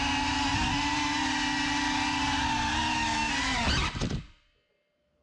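Small FPV quadcopter's brushless motors and ducted propellers whining steadily, the pitch wavering slightly with throttle. About three and a half seconds in, the whine falls away quickly as the motors spin down, and the sound cuts to silence.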